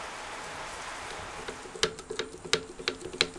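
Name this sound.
rain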